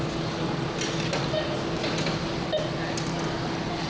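Steady store hum with a few faint clicks and clinks as items are handled and put into plastic bags at a self-checkout bagging area.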